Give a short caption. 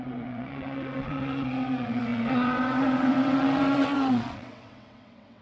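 Rally car engine at high revs passing close.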